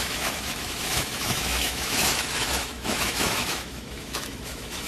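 Thin plastic bag rustling and crinkling in irregular bursts as hot roasted chiles are dropped into it.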